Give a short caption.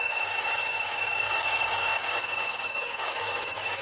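Twin-bell analog alarm clock ringing continuously, its hammer striking the two metal bells in a steady high-pitched ring.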